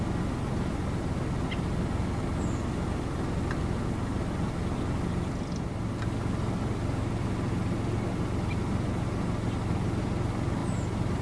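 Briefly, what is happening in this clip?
Idling car engine.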